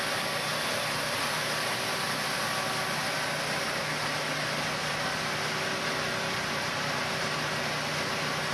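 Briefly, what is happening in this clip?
Fire engines running steadily: a constant engine hum over a dense rushing noise.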